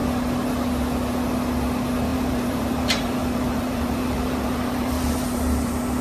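Steady hum and rushing noise from plating-shop machinery over an agitated nickel plating tank, with one light sharp click about three seconds in.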